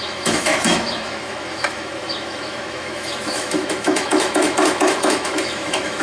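A fork beating Yorkshire pudding batter in a jug: after a couple of clicks near the start, a fast, even run of taps against the jug begins about three seconds in and grows louder.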